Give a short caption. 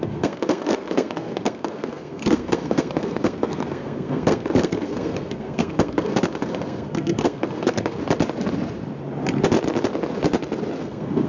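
Aerial fireworks shells bursting in a dense, continuous run of bangs and crackles.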